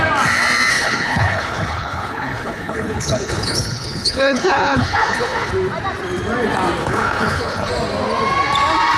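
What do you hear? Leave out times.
A basketball bouncing on a hardwood gym floor during play, with players and people courtside calling out.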